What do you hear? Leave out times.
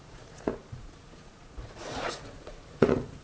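Cardboard box being handled and a speaker in a foam wrap slid out of it: rustling and scraping of cardboard and packing foam, with a few sharp knocks.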